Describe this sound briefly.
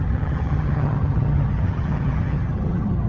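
Perodua Kenari's three-cylinder engine pulling hard through the gears, heard through an open window, its deep note from a newly fitted aftermarket exhaust. The engine note climbs and drops several times as it revs up and shifts.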